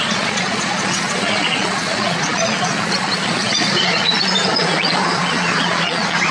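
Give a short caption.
Wetland ambience: various birds chirping and calling, with short high calls and a few quick trills scattered throughout, over a steady background hiss and a low hum.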